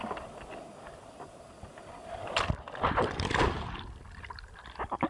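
Water lapping and splashing around a surfboard, close to a board-mounted camera. About two and a half seconds in it turns loud and churning as spray washes over the lens, then stays choppy.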